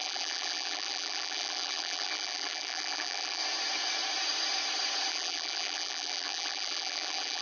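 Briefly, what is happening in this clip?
Steady mechanical whir of a kitchen range-hood fan.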